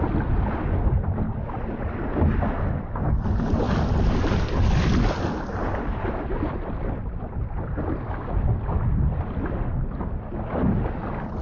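Wind buffeting the microphone over a steady rush of water, with a louder gust about five seconds in.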